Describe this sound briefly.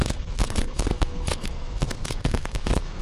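Heavy rain pelting a vehicle's windshield and cab, a dense, irregular crackle of drop impacts, with a faint steady hum underneath.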